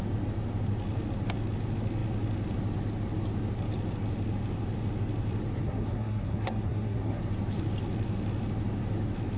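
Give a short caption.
Vehicle engine idling steadily, a low even hum, with a few sharp single clicks scattered through.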